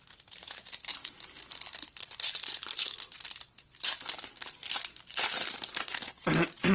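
Foil trading card pack wrapper crinkling and tearing as it is pulled open by hand, in many quick rustles. Near the end comes the loudest crinkle with a couple of short falling squeaks, and then the rustling stops.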